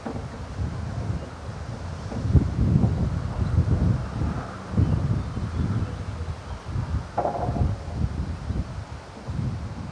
Morasko, at the rose brook road - concrete fence
a fence made of concrete slabs. most slabs are loose, knocking about in their fastenings even at a slightest breeze.
Poznan, Poland, 19 June 2014, 14:45